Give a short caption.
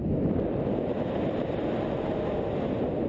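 Wind rushing and buffeting over an action camera's microphone in paraglider flight, a steady loud rumble that swells and eases a little.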